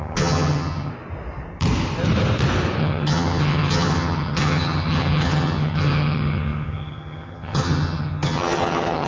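Basketball dribbled on a hardwood gym floor: sharp, irregular bounces, several close together, each with an echo in the big hall. A few brief high squeaks, and a louder stretch of scuffing and bouncing about eight seconds in.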